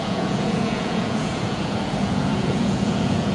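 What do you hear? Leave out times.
Steady low mechanical drone with a hum, of the ventilation plant in an enclosed station hall.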